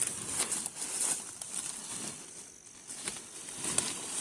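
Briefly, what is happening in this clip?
Dry, dead corn leaves and stalks rustling and crackling, with scattered sharp snaps, as they are brushed and trodden through.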